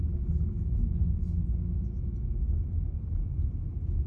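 Steady low rumble of a moving bus, engine and road noise.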